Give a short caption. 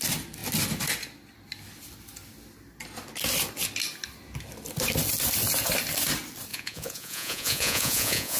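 Cardboard shipping carton being opened by hand: packing tape cut and pulled off and the flaps worked open, in irregular bursts of scraping and rustling with sharp knocks and clicks.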